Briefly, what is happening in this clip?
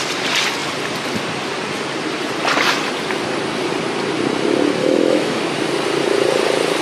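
A few short splashes of water as a young monkey swims, over a steady rushing background noise.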